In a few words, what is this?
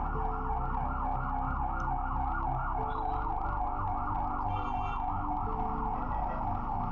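siren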